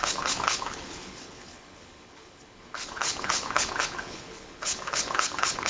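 Latex-gloved hands rubbing wet dye into a dog's ear fur: quick, rhythmic scrubbing strokes in three bursts, at the start, about three seconds in and about five seconds in.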